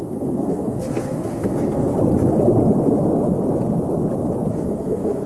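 Muffled underwater water sound: a low, steady rush of moving water with faint gurgling.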